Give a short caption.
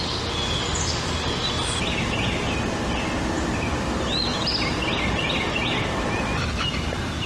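Woodland ambience.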